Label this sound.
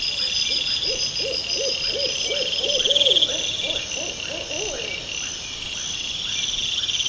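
crickets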